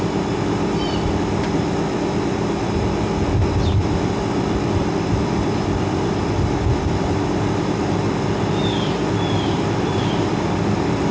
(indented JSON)
{
  "title": "Woodbine Ave, East York, ON, Canada - Blue Jays and a/c.",
  "date": "2018-07-29 08:30:00",
  "description": "Early on a Sunday morning. Blue jay calls with an unfortunate amount of noise from a nearby air conditioning unit.",
  "latitude": "43.69",
  "longitude": "-79.31",
  "altitude": "132",
  "timezone": "America/Toronto"
}